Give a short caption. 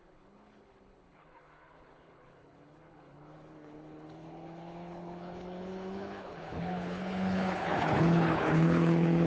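Rally car engine at high revs on a snow stage, its pitch climbing and dropping again and again with gear changes as the car drives past, with a hiss of tyres on snow during the loudest pass.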